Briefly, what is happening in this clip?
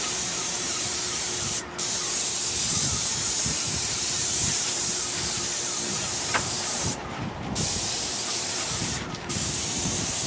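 Graco airless paint sprayer: a steady hiss of paint atomising from the spray gun's tip.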